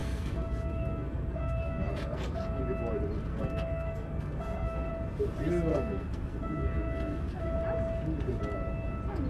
Hamburg, Deutschland - Pontoon and tourist boat
On the pontoon. Landungsbrücken near the Elbphilharmonie. Some tourist boats berthing. At the backyard, sounds of the Hamburg harbor.
Hamburg, Germany, 19 April 2019